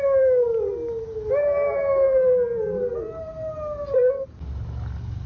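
A custom horn sound file played through the 2021 Tesla Model Y's external Boombox speaker in place of the horn: a loud pitched sound in three long notes, each falling in pitch, stopping about four and a half seconds in.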